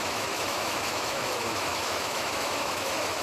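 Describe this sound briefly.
Monsoon rain falling steadily: an even, unbroken hiss.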